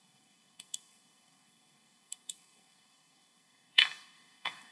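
Computer mouse button clicks: two faint double clicks in the first half, then two louder, sharper clicks about four seconds in.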